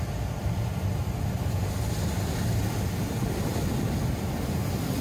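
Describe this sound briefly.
Ocean surf breaking and washing over black lava rocks, a steady rushing roar with a heavy low rumble of wind on the microphone.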